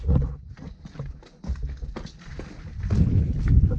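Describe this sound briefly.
Irregular knocks, thuds and rustling as a person walks about and handles gear.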